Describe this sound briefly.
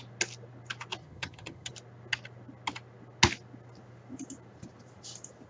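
Typing on a computer keyboard: faint, irregular keystrokes in short runs with pauses, over a low steady hum.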